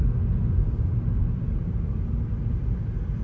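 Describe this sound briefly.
Steady low rumble of a car driving on a city street, heard from inside the cabin: engine and tyre noise.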